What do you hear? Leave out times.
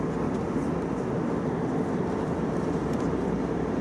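Steady in-flight cabin rumble of an Airbus A319-131, the noise of its IAE V2500 engines and the airflow over the fuselage, heard from a window seat.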